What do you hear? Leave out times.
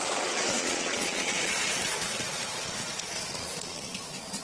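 Heljan Class 47 model diesel locomotive and its rolling stock running along track laid on a wooden floor.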